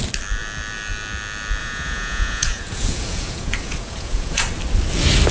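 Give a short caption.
Battery-powered pet nail grinder switched on.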